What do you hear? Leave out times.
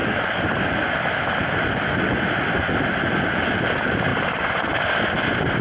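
UH-60 Black Hawk helicopter in flight, its main rotor and turbine engines making a steady, even noise.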